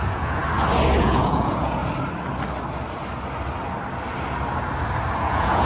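A car passing on the road: its tyre and engine noise swells and falls in pitch about a second in. Another vehicle approaches near the end.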